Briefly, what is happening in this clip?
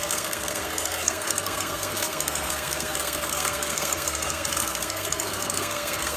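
Bernina Q24 longarm quilting machine running and stitching free-motion: a steady motor hum under fast, even needle stitching.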